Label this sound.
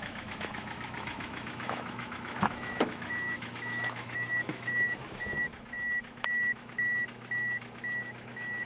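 car chime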